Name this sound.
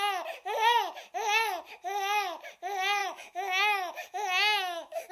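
baby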